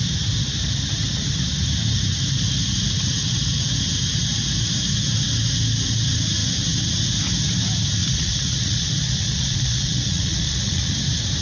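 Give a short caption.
Steady outdoor ambience: a continuous high-pitched insect drone over a low rumble, unchanging throughout, with no distinct animal calls.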